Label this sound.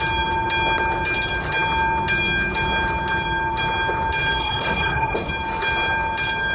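crossing bell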